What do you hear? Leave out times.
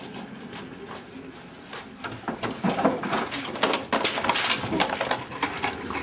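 Wheeled office chair rolling over a hard floor: its casters and frame rattle and clatter, with a dense run of irregular clicks and knocks as it is pushed along.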